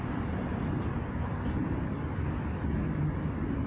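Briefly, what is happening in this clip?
A steady low motor hum that does not change in pitch, with outdoor street noise around it.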